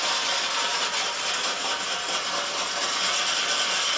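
A pumice scouring stick scraping back and forth over a wet stove top around a burner opening, a steady gritty rasping in quick strokes. It doesn't sound real good, but it does the ceramic finish no harm.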